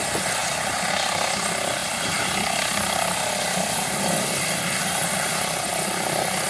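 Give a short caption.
Airbus H145 air ambulance helicopter lifting off and climbing away: steady rotor and twin-turbine noise with a steady high whine.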